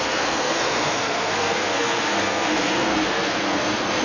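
A pack of UMP Modified dirt-track race cars running at speed, their engines blending into one steady, even noise.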